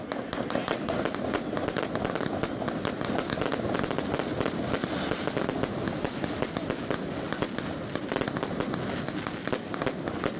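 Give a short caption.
Fireworks and firecrackers going off without pause.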